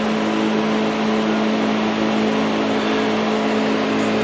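Steady hum of an electric motor running, a whirring hiss with a few held low tones that do not change.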